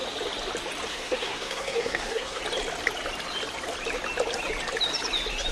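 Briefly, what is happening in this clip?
Waterfall cascading over mossy rock ledges with a steady rushing of water, and songbirds chirping over it in several bursts of short, high notes.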